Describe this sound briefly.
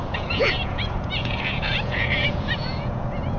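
Canine calls.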